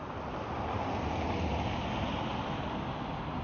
Soundscapes > Urban
Car driving by recorded in an urban area.
car, traffic, vehicle